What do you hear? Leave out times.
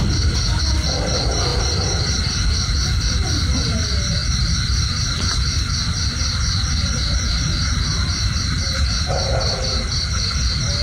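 Insects calling in a steady, high-pitched, finely pulsing chorus, over a low background rumble.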